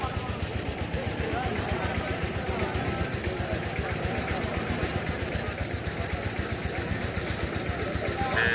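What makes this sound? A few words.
engine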